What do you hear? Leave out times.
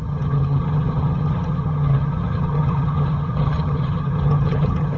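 Wind rushing over the microphone of a camera riding on a moving road bike: a steady low rumble, with scattered clicks and knocks from the bike and road surface.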